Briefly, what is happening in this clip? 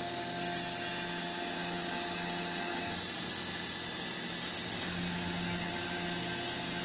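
Tormach PCNC 1100 CNC mill spindle driving a two-flute carbide endmill through aluminium plate in a deep high-speed pass.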